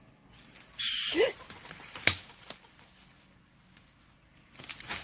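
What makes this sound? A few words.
rustling brush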